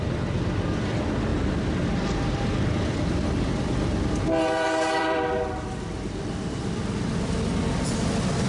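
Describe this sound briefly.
Canadian Pacific GE AC44CW diesel locomotive leading an ethanol tank-car train sounds its horn as it approaches: a short blast.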